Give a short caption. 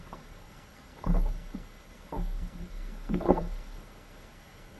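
Hollow knocks and slaps against a fishing kayak's hull at irregular intervals, each with a short low ring, over a steady low rumble.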